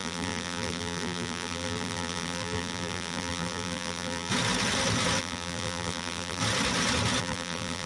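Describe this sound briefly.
Merkur construction-set model of a single diesel-engine cylinder running, with its crankshaft, camshaft, pushrods, rocker arms and valves turning over in a steady mechanical rattle.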